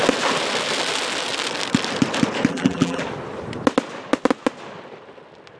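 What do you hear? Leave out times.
A 500-gram consumer firework cake (No Name 'Come and Get It', 24 shots) firing its comets.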